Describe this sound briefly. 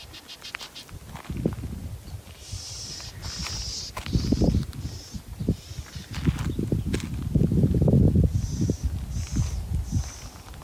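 Wind buffeting the microphone in irregular low gusts outdoors.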